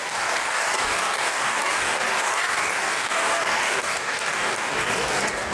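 Large stadium crowd applauding: dense, steady clapping from the stands.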